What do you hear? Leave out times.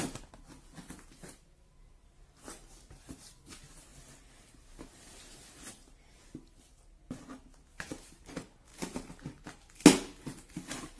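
Packing tape on a cardboard box being cut open with a pen tip: irregular scratching, tapping and crackling of tape and cardboard, with a few louder scrapes and knocks.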